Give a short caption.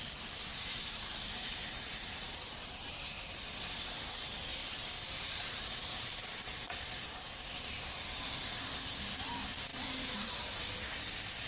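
A steady, faint hiss that does not change.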